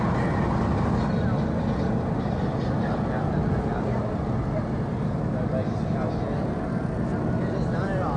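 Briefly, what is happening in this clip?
Race motorcycle engines running in the paddock.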